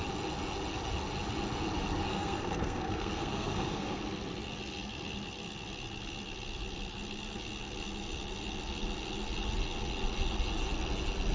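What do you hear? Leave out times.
Wind rushing over the camera's microphone together with tyre noise from a road bike coasting fast downhill, swelling and easing with speed.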